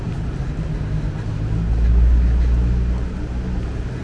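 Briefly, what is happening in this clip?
Low, steady rumble of city traffic.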